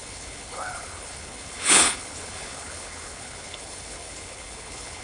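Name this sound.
deer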